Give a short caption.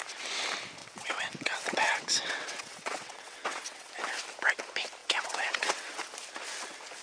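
Footsteps crunching through dry sagebrush, with brush scraping against clothing and packs as people hike, in a run of irregular crunches and rustles. Soft whispering comes at times.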